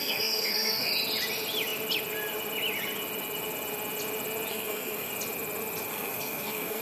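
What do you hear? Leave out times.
Honeybees buzzing around open hives, a steady low hum with a few short high chirps.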